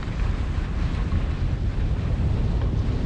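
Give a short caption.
Wind rushing and buffeting over a skier's camera microphone while skiing a groomed run, with the skis hissing and scraping over packed snow underneath. It is steady and loud throughout.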